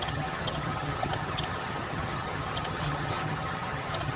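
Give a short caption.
Computer mouse clicking: about a dozen faint, irregular clicks, some in quick pairs, as components are dragged and wired in a circuit-simulation program. A faint steady hum lies underneath.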